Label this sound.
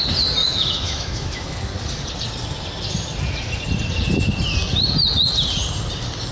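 bird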